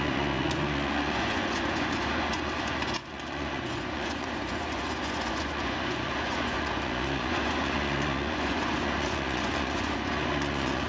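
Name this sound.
rail welding machine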